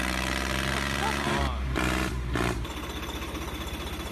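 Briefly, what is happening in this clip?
An engine running and revving up and down, mixed with a voice and repeated short, sharp sounds.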